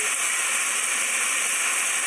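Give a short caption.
Heavy rain pouring down: a loud, steady hiss.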